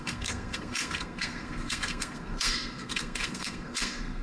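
Hose clamp on a trim tab actuator's rubber boot being loosened with a screwdriver: a run of short, sharp clicks at uneven spacing, with a louder click about halfway through and another near the end.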